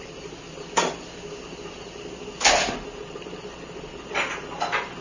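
A few kitchen handling noises from a knife and a plastic cutting board being moved and set down: a sharp click about a second in, a louder knock near the middle, and two softer scrapes near the end, over quiet room tone.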